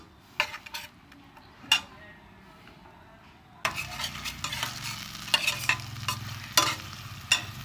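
A metal spatula scraping and clicking against a stainless steel pot while stirring a spice paste frying in oil. About halfway through, a steady sizzle of the frying masala rises under the scrapes.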